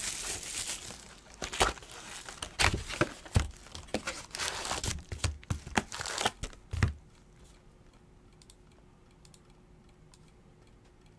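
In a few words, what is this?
card box wrapper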